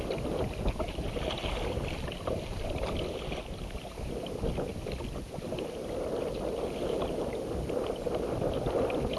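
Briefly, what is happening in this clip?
Choppy wind-driven waves slapping and splashing against a kayak's bow as it is paddled, with now and then a sharper splash, over gusty wind on the microphone.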